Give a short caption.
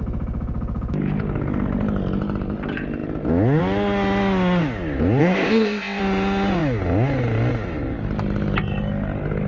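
Chainsaw idling.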